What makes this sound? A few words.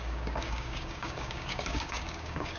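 hand mixing food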